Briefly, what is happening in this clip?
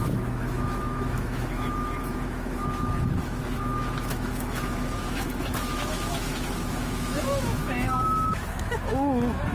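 A vehicle engine running steadily.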